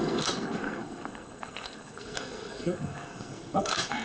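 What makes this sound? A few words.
rifle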